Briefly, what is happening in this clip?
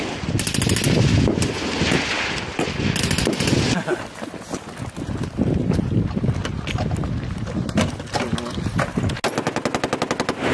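Live-fire gunfire from a squad drill.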